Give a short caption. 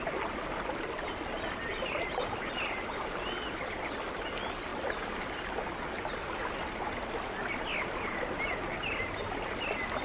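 Steady rush of running water, with short high chirps now and then.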